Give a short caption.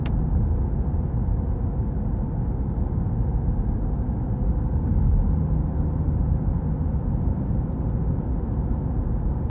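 Steady road and engine noise heard from inside a moving car driving at street speed, an even low rumble throughout.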